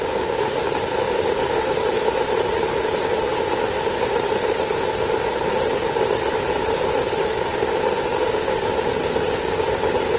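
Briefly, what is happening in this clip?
Garden hose spraying a steady stream of water onto soaked wood mulch: a continuous, even hiss.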